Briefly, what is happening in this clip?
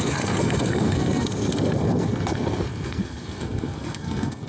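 Motorcycle engines running at low revs on bare rock, with wind buffeting the microphone.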